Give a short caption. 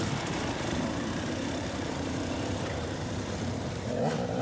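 Enduro dirt bike engines, a Husqvarna among them, revving in short throttle bursts that rise and fall in pitch as the riders pick their way over rocks at low speed.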